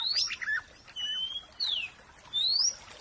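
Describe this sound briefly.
Orange-headed thrush (anis merah) singing.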